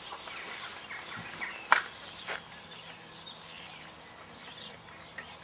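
Garden ambience with faint, scattered bird chirps. A sharp click comes a little over one and a half seconds in and a softer one about half a second later, and a faint steady low hum comes in about halfway.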